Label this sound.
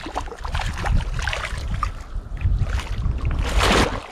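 fish splashing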